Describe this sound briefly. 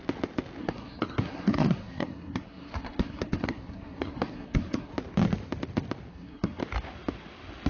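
Fireworks display.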